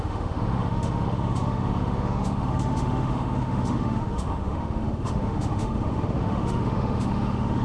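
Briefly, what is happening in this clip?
Royal Enfield motorcycle engine running steadily on the move over a low rumbling noise.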